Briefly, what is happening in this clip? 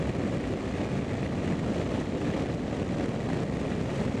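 Motorcycle engine running at a steady cruising speed, its pitch holding nearly level, under a constant rush of wind noise.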